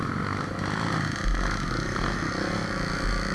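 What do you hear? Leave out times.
Trail dirt bike engine running at changing revs as it rides a rough dirt track.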